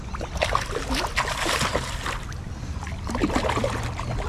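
Water sloshing and trickling against a kayak, with small irregular clicks and knocks in two bunches, over a low steady rumble.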